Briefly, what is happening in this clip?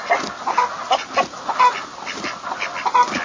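Chickens clucking and cackling in a continual string of short calls: a hen excited as if she had just laid an egg.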